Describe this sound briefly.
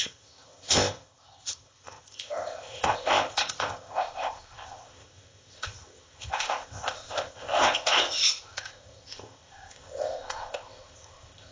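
Small screwdriver scraping, clicking and tapping against the plastic midframe of an Asus Z008D smartphone as it is taken apart, in irregular bursts of scratching with sharp ticks between them.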